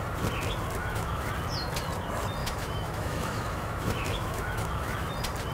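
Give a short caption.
Metal spoon and chopsticks stirring a moist chopped vegetable and sausage filling in a glass bowl, with many light clicks of the utensils, while birds chirp now and then in the background.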